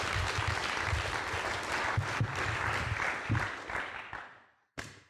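Audience applauding, the clapping dying away after about four seconds, then a single short knock about five seconds in.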